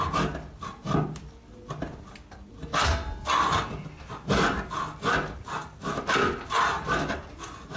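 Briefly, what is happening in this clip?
A wide metal scraper scraping vinegar-soaked, painted Artex off a plaster ceiling in repeated short, rasping strokes. The softened coating comes away in pieces under the blade.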